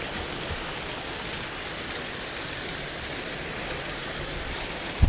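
Rocky mountain stream rushing steadily over stones, with a short low thump near the end.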